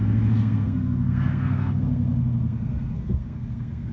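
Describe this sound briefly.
2006 Nissan Armada's 5.6-litre V8 engine running under load as the SUV climbs a dirt hill trail.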